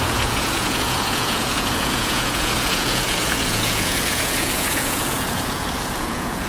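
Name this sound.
fountain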